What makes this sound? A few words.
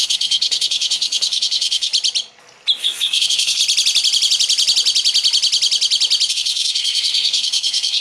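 songbird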